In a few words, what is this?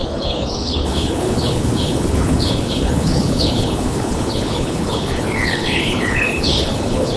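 songbird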